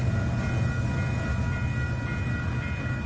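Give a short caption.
A Canadian Pacific GE ES44AC diesel locomotive passes close by.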